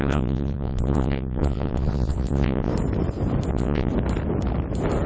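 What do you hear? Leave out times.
Freefall wind rushing over the camera microphone during a tandem skydive, a loud, steady buffeting rumble.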